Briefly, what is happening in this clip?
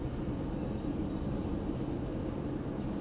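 Steady low rumble of a car driving at road speed.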